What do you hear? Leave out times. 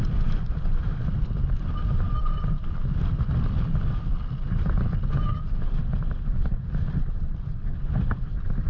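Wind buffeting the microphone as a mountain bike rolls over frozen snow and loose rocks, with frequent clicks and rattles from the bike and tyres.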